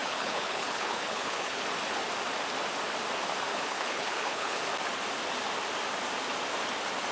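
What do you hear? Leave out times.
Floodwater rushing down a street in heavy rain, a steady rushing hiss of moving water and rain.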